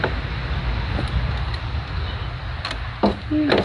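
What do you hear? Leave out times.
Wrench working on a truck battery terminal to loosen the cable clamp.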